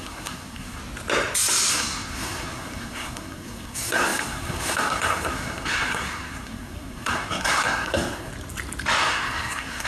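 Bichon Frise eating from a plastic food bowl: several sharp clicks and knocks of muzzle and food against the bowl, with short noisy spells of chewing between them.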